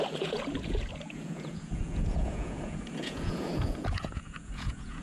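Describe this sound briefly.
Water splashing and sloshing.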